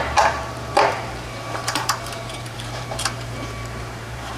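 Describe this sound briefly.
Metal clicks from hand tools and fittings on a conveyor drive shaft's bearing-unit bolts as they are worked loose.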